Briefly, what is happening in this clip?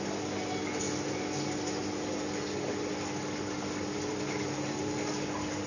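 Aquarium submersible pump and air bubbles running steadily: an even rush of moving, bubbling water with a faint low hum.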